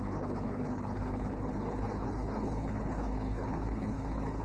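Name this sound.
tractor engine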